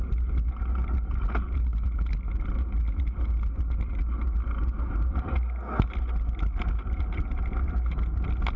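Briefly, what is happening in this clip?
Mountain bike riding fast over a dirt trail, heard through a handlebar-mounted camera: a steady deep rumble of wind and vibration on the microphone, with frequent small clicks and rattles from the bike over bumps.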